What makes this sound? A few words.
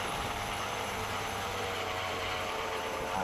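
RC car engine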